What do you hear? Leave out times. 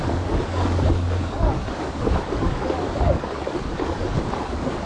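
Horses wading through a shallow creek, their legs splashing and churning the water in a steady wash.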